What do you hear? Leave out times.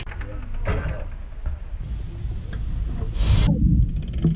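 BMX bike tyres rolling on concrete, with low wind rumble on the microphone.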